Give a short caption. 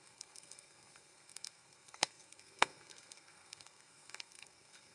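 Open wood campfire crackling, with irregular sharp pops and snaps.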